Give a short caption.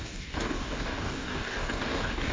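Hardtail mountain bike rolling fast down dirt singletrack: steady tyre noise with a strong low rumble, and frequent small rattles and clicks from the bike over the bumps.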